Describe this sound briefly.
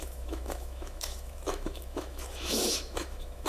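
Close-up chewing of a homemade egg burger with raw cabbage.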